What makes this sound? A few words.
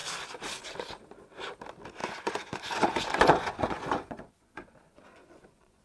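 plastic tray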